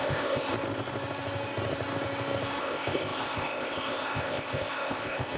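Electric hand mixer running steadily at low speed, its beaters creaming butter and sugar in a glass bowl. A constant motor hum holds one pitch throughout.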